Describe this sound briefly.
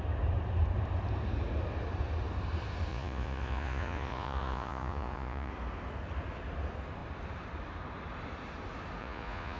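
Boeing 787-9 Dreamliner's twin Rolls-Royce Trent 1000 turbofans at take-off power during the take-off roll and lift-off.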